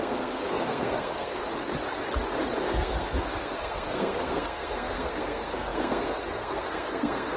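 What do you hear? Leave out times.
River water running steadily, an even rushing hiss.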